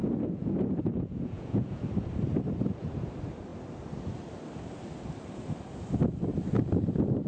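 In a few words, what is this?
wind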